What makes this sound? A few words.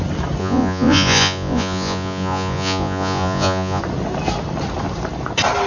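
bean masher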